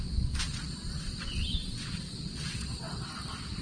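Outdoor ambience: a steady high-pitched insect hum, a single short bird chirp about one and a half seconds in, and irregular footsteps over a low wind rumble on the microphone.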